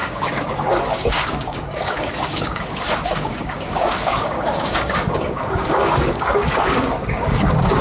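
Shallow brook water trickling and splashing as someone moves through it, an uneven run of small splashes that grows louder near the end.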